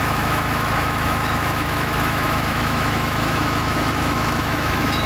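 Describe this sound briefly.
A steady engine drone with a constant hum, under a dense wash of noise.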